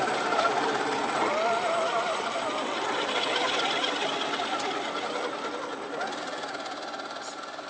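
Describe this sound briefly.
Radio-controlled scale crawler trucks' electric motors and geartrains whining as they crawl over muddy ground, the pitch wavering up and down with the throttle.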